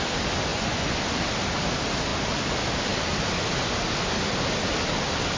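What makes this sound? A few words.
rushing water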